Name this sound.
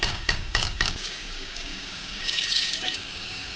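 kitchen sounds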